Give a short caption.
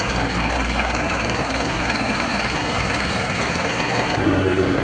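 Street traffic: trucks and cars passing.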